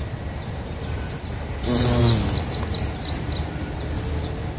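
Bumblebee's wing buzz: a short low hum lasting about half a second as it flies close past, about two seconds in. A few quick high bird chirps follow it, over faint steady outdoor background noise.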